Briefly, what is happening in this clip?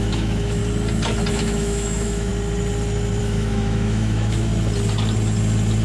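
LiuGong hydraulic excavator's diesel engine running steadily while the machine clears a bench.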